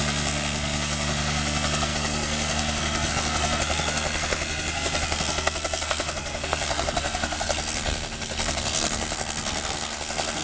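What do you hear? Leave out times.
Bell 47 helicopter's piston engine and main rotor running on the ground with a steady low hum.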